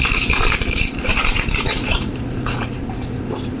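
Christmas wrapping paper crinkling and tearing in irregular crackly bursts as a present is ripped open.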